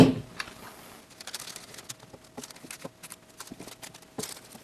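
Workbench handling noises: light clicks, taps and paper rustles as wooden frame pieces, plastic clamps and baking-paper squares are moved about and set down. A short louder sound comes at the very start, and a slightly firmer tap comes near the end.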